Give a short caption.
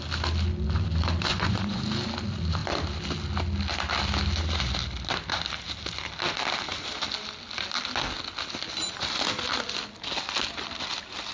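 Bubble wrap around a parcel crinkling and crackling irregularly as hands pull tape off it and work it open.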